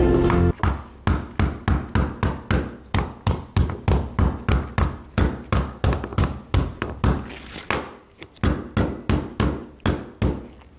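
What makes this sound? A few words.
meat mallet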